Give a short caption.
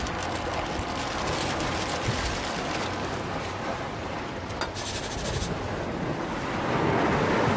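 Camping cook set handled: the zipper of its mesh pouch and clicks and knocks of metal pots.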